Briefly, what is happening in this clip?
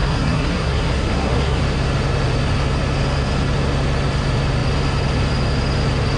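Helicopter in flight, heard from inside the cabin: a loud, steady drone of engine and rotor with a constant high whine, unchanging throughout.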